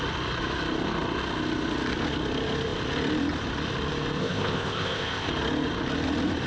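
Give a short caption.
Off-road motorcycle engines running and revving, their pitch rising and falling throughout.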